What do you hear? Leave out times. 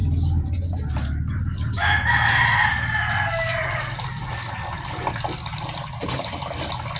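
Hand dishwashing: dishes and plastic containers clattering in a basin under a weak trickle from the tap.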